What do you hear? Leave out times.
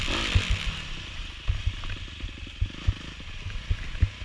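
Dirt bike engine revving up and down as the bike is ridden over rough trail, with rattling and knocking from the bike over the ground.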